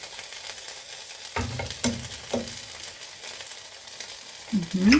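Food frying in a pan with a steady high sizzle. Short voice sounds come about a third of the way in and again, louder, near the end.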